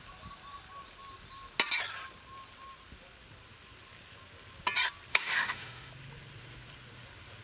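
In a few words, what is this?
wok stir-frying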